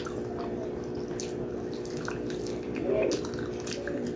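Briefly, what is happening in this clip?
Close-up wet chewing and lip-smacking as soft, sticky braised pork hock is eaten by hand, with scattered sharp mouth clicks and a few louder smacks. A steady low hum runs underneath.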